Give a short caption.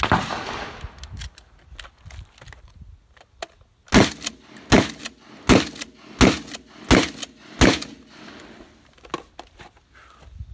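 Gunfire from a 12-gauge bullpup shotgun and a Glock pistol. A quick string of about five sharp shots opens.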